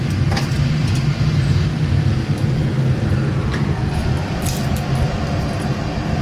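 A few light clinks and taps as whole spices (bay leaves, a dried red chilli, cumin) go into hot oil in an aluminium kadai for the tempering, over a steady low hum.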